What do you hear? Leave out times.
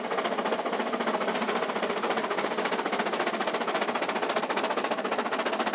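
Narrow-gauge steam locomotive working a train of slate wagons, its rapid exhaust beats fading away.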